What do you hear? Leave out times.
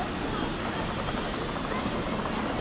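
Busy city-square ambience: a steady low rumble with indistinct chatter of passers-by throughout and no single event standing out.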